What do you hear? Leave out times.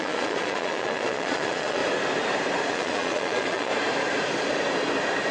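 Covered hopper cars of a long freight train rolling past: a steady noise of steel wheels on rail.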